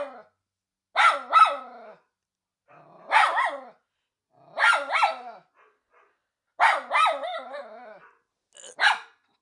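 A dog barking and yelping in about seven short bouts, the pitch bending up and down within each bout.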